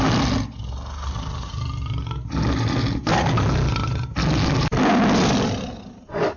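Tiger roaring loudly, several roars in a row, with a quieter stretch from about a half to two and a half seconds in.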